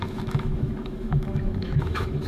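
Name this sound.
screwdriver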